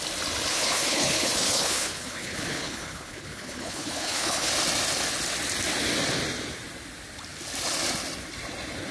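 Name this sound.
ocean waves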